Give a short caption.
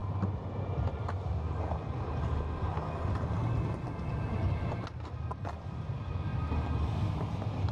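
Skateboard wheels rolling on a smooth skatepark floor, a steady low rumble, with the sharp clack of boards popping and landing now and then.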